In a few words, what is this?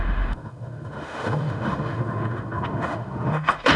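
skateboard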